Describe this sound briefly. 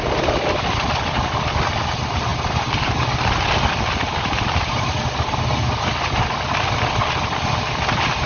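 EMD diesel-electric locomotive hauling a passenger train, heard from an open coach window: a steady low engine drone under wheel and rail noise and rushing air as the train picks up speed.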